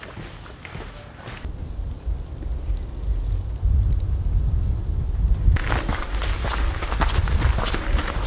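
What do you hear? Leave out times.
Footsteps of hiking shoes on a snow-dusted rocky trail, a quick run of steps, with a low wind rumble on the microphone underneath.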